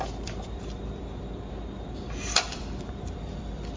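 A stack of dollar bills being lifted out of a plastic bill-acceptor cash box, with small scattered clicks and one sharp plastic click about two and a half seconds in, over a steady low hum.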